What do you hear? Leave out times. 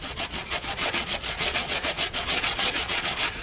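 A peeled potato being grated on a plastic hand grater.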